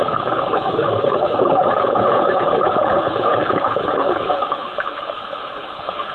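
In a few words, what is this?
scuba bubbles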